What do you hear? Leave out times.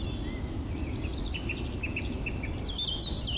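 Songbirds singing in spring woodland, with many short phrases of high, quick notes, some fast runs of repeated notes, over a steady low background noise.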